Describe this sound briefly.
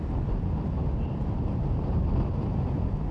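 Strong mountain wind buffeting the microphone.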